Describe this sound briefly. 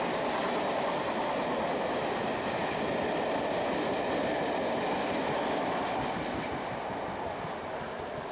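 GWR Castle class 4-6-0 steam locomotive No. 5043 working a departing train towards and under the bridge.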